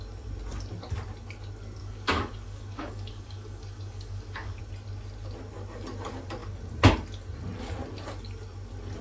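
Meatballs sizzling steadily in hot oil in a frying pan. There is a knock about two seconds in, and near the end a louder clack as a wooden kitchen drawer is pulled open.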